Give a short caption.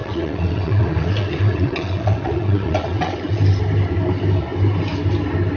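Spoon stirring vermicelli and milk in a steel pot, with faint scattered clicks of the spoon against the pot over a steady low rushing hum.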